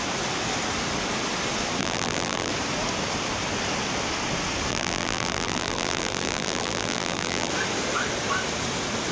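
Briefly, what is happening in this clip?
Muddy typhoon floodwater rushing down a street as a fast torrent, a loud, steady rushing noise, with heavy rain falling.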